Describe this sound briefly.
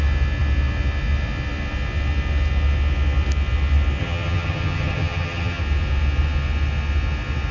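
Airbus A320's jet engines heard from inside the cabin while climbing out after takeoff: a steady loud low rumble with several steady whining tones above it.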